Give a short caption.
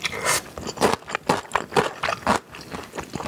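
Close-miked chewing of stir-fried yakisoba with beef brisket and thick glass noodles: a dense, uneven run of short mouth clicks and smacks.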